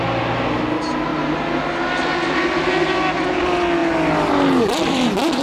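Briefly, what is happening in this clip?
Aston Martin DBR9 GT1 race cars' 6.0-litre V12 engines at racing speed, passing by with the pitch falling as each goes past.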